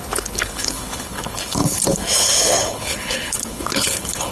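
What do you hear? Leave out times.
Close-miked chewing of masala Maggi noodles, with wet mouth clicks and smacks coming irregularly.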